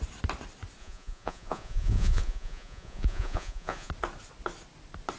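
Chalk writing on a blackboard: a string of irregular sharp taps and short scrapes as words are chalked out. A dull thump about one and a half seconds in is the loudest sound.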